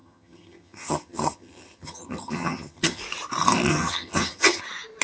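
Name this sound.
child voice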